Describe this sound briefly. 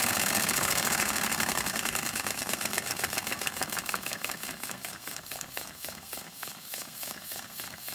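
Homemade twin oscillating-cylinder model steam engine running on compressed air: a fast, steady hissing chuff of exhaust from the two cylinders.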